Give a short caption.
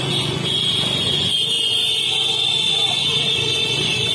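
A procession of motorcycles running together, with horns tooting and a crowd of men shouting over the engines.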